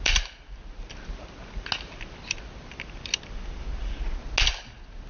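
Shotgun fired at doves: two quick shots under a second apart, then a third about four seconds later. Fainter clicks fall in between.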